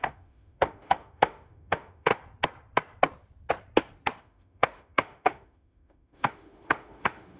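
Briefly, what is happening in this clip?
Hammer blows on wood, knocking a wooden bed rail down into the notched top of a log leg.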